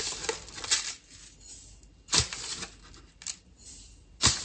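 Chia seeds being spooned out of a crinkly plastic pouch with a measuring spoon and tipped into a slow cooker crock: rustling of the bag and a few sharp taps of the spoon, about a second apart.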